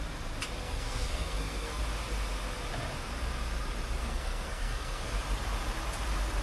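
Road traffic moving off: car engines and tyres as vehicles pull away across the level crossing, under a heavy low wind rumble on the microphone. A single sharp click about half a second in.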